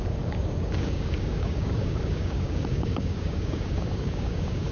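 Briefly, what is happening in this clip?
Insects trilling steadily in a high continuous whine over a steady low rumble.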